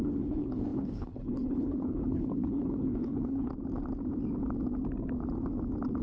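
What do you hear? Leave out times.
Steady wind and road rumble on the microphone of a camera riding on a moving bicycle.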